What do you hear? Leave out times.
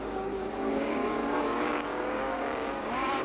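Several Turismo Carretera race cars coming up a straight at speed, engines running hard.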